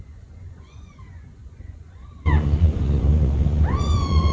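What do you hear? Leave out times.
Newborn kitten mewing.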